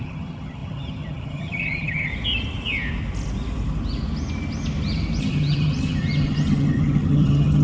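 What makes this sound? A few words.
birds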